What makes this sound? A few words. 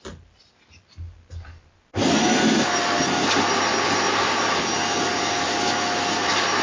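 vacuum cleaner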